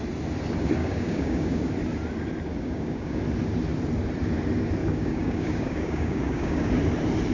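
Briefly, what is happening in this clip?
Sea surf breaking and washing onto a rocky shore and concrete slipway: a steady rushing roar, with wind buffeting the microphone.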